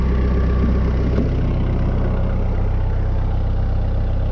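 Tractor engine idling steadily, with a single click about one and a half seconds in, after which it runs a little quieter.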